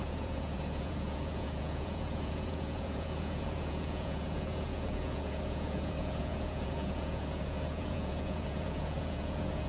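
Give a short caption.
Cessna 152's four-cylinder Lycoming engine and propeller running steadily at cruise, heard from inside the cabin as a constant drone.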